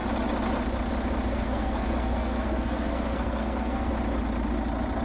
Sound effects > Vehicles
final bus 22
Bus Sound captured on iphone 15 Pro.
bus, finland